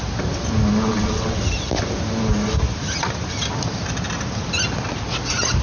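Jazzy powerchair's drive motors giving two short, steady low hums about a second and a half apart as the empty chair turns under remote control. Scattered light clicks and thin squeaks follow.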